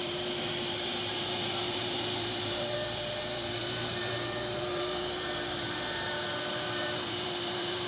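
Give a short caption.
CNC router cutting grooves into a sheet of board, its spindle and dust extraction running with a steady, loud whirring noise.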